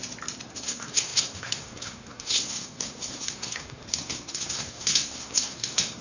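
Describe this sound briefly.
Two small dogs play-wrestling on a cork floor: rapid, irregular clicks and scrabbles of their claws and feet on the floor.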